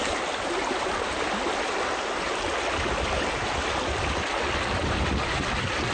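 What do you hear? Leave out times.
Muddy flash-flood water rushing over stones in a wadi: a steady rushing noise.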